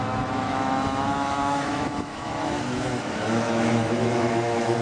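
Several minimoto (pocket bike) two-stroke engines buzzing at high revs as the bikes race past, their pitch dipping and rising a little with the throttle.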